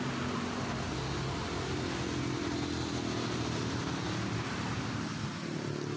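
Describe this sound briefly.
Street traffic.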